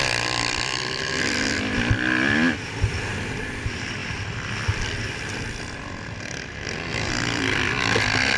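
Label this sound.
dirt bike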